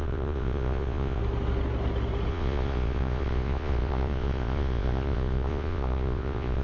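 Steady city street traffic noise: a continuous low rumble of vehicles with a constant hum, as traffic waits at a light.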